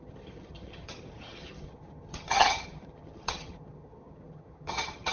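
Skittles candies dropped by hand into clear cups: scattered light clicks and rattles, the loudest about two and a half seconds in and a few more close together near the end.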